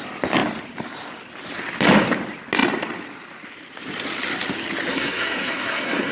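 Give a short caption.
Consumer fireworks going off.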